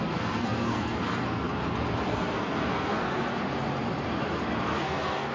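Monster truck's supercharged V8 engine running loud and hard, its pitch shifting slightly with the throttle, over a dense haze of noise.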